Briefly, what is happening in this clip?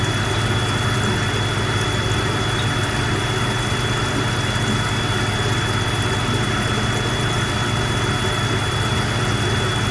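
Steady low electrical hum of running aquarium equipment.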